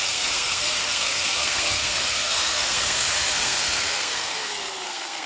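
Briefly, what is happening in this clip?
Makita angle grinder, freshly repaired with a new field coil, switched on with no disc fitted: it spins up at once to a steady high whine.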